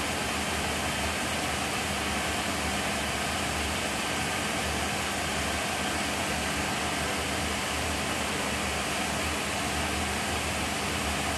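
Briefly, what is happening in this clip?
A steady mechanical hum with an even hiss, like a fan running, unchanged throughout.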